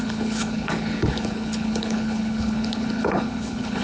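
A plastic rolling pin rolling out modelling clay on a board: mostly quiet, with a few faint clicks and knocks, one a little over a second in and two close together after about three seconds, over a low steady hum.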